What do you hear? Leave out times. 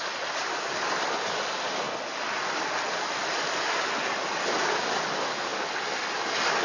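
Choppy, wind-driven waves splashing and lapping, with wind gusting across the microphone. The sound swells and eases slowly with the gusts.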